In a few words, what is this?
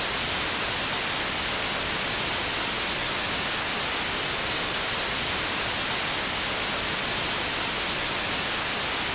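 TV static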